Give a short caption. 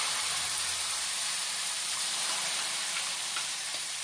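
Beaten egg mixture poured onto a hot, oiled dosa tawa.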